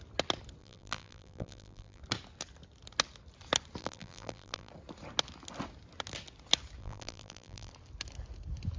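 Wood campfire crackling in a metal fire pit, with irregular sharp pops and snaps about every half second.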